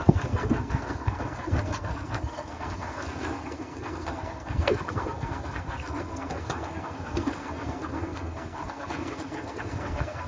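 Small fishing boat's engine running with a steady low hum, under wind and water noise and a few knocks on deck.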